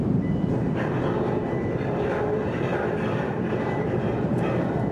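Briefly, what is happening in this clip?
Continuous heavy deck machinery noise from the Triplex multi deck handler, the hydraulic crane lifting an anchor on its wire.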